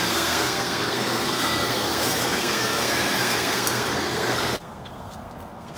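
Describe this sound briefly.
Handheld leaf blower running steadily: a loud rush of air over a low motor hum.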